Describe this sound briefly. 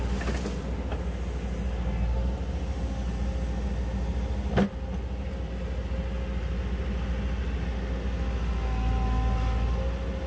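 Diesel engine of a DISD SD300N wheel loader running steadily.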